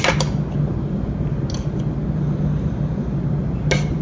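Fork scraping and clicking against the inside of a bowl as a child pokes at her food: a short scrape about a quarter second in, a fainter one near the middle and a sharper one near the end.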